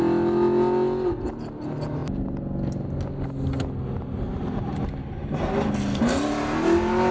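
Chevrolet Camaro SS 1LE's 6.2-litre V8 heard from inside the cabin, accelerating hard. The engine rises in pitch for about two seconds, then drops as it comes off the throttle. It runs steadier and lower for a few seconds, then pulls up in pitch again near the end and drops once more.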